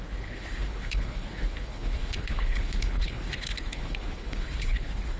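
Low wind rumble on the microphone, with scattered light clicks and rustles from climbing rope and metal gear being handled.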